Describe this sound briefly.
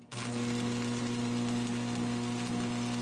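AC stick welder burning a 3/32-inch 6013 rod to tack sheet metal.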